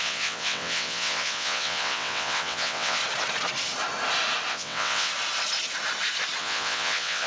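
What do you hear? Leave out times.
Steady hiss of air from a handheld air-powered spray gun, with a bottle underneath, being worked over a car's wheel.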